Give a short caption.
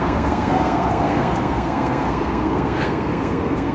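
Street traffic.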